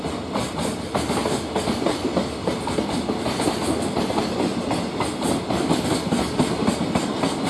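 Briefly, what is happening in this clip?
Freight train's container flatcars rolling past at speed: a steady rumble of steel wheels on rail with a continuous run of clicks as the wheels cross rail joints.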